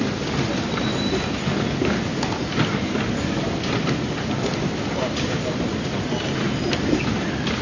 Terminal, Perth Airport WA, Australia - Baggage Claim Conveyor Belt - No Baggage.
An empty baggage carousel, with a man standing nearby. I moved away once he started talking.